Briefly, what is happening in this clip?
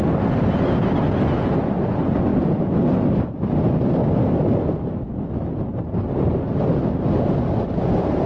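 Strong gusty wind buffeting the camera microphone, a deep rumbling roar that swells and eases, broken by a couple of sudden momentary drop-outs.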